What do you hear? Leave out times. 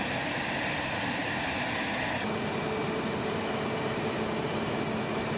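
Steady drone of flight-line machinery running, a hum with a higher whine held over it, most likely the ground power cart or auxiliary power supplying the parked helicopter.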